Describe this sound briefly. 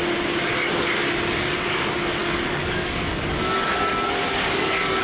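Steady drone of aircraft and ground equipment running on a cargo apron, with a held hum and short runs of faint repeating beeps at times.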